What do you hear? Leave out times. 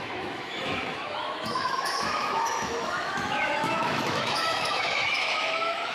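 Basketball being dribbled on a gym's hardwood floor amid the continuous chatter and calls of players and spectators, echoing in the large hall.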